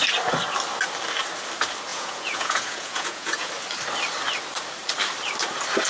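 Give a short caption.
Chickens clucking faintly, with many short chirps and scattered sharp clicks throughout.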